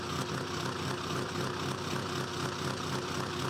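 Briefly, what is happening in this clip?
Scania V8 truck engine running loud through its four chrome side-exit exhaust pipes, held at a steady speed.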